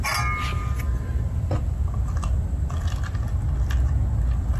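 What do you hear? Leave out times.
A few scattered light clicks and taps of metal feeding tongs against an egg and a plastic tub, over a low steady hum.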